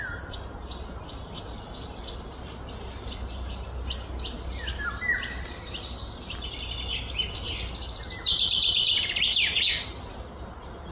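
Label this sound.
bird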